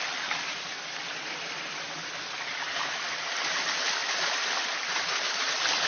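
Steady rush of running water: a two-tier garden pond's recirculated flow spilling over its waterfall into the lower pool.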